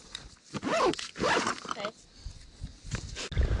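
A backpack zip being pulled open, with rustling as the bag is handled. A faint voice comes in about a second in, and there is a low thump near the end.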